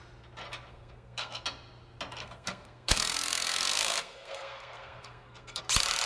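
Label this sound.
impact driver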